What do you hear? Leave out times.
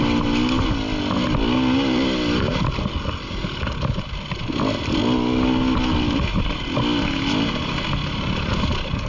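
Dirt bike engine ridden hard on a rough trail, its pitch climbing and dropping again and again as the throttle is worked.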